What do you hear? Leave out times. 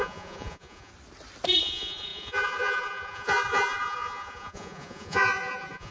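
Car horns from several different cars honked one after another, in short blasts and quick taps, each horn with its own pitch. The first, a Ford's, sounds three short honks.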